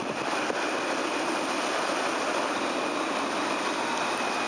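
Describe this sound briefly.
Alstom Citadis tram approaching on wet track and running in close alongside.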